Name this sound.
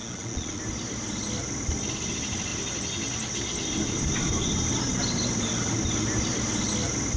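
insects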